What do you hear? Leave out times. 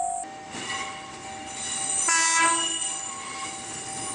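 Horns of several Japanese trains, one clip after another with abrupt cuts between them: steady blasts and several shorter ones.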